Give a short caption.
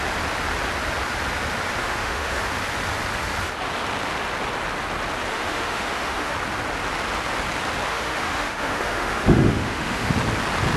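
Heavy rain falling as a steady, loud hiss.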